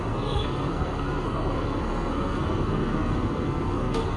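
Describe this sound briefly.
Engine of a truck-mounted crane running steadily under load, driving the crane's hydraulics as it holds and positions a concrete utility pole.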